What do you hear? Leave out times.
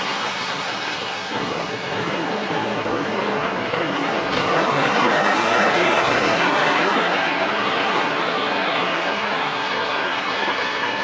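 Ocean surf washing onto a sandy beach.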